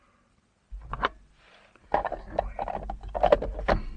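Plastic mini food chopper bowl being handled on a wooden worktop: irregular clicks and knocks starting about a second in, coming thicker from about two seconds in.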